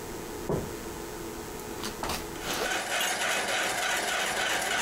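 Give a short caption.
Metal lathe drilling with a bit fed from the tailstock.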